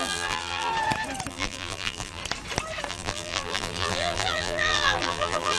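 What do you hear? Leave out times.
Several people talking over one another in overlapping conversation, with small knocks and clicks scattered through it.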